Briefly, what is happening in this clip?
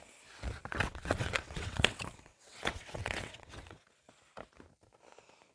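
Paper instruction manual rustling and crinkling as it is picked up and handled, with rubbing and knocking handling noise.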